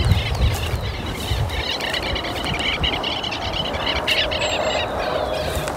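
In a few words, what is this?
bird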